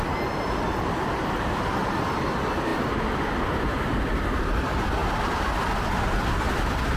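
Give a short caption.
City road traffic.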